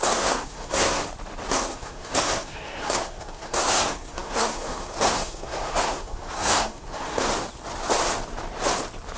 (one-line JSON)
{"title": "walk along West Bexington beach", "date": "2014-05-14 13:18:00", "latitude": "50.68", "longitude": "-2.67", "altitude": "5", "timezone": "Europe/London"}